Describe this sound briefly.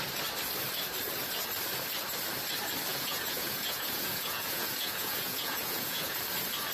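GSF 1100 folder gluer running six-corner boxes.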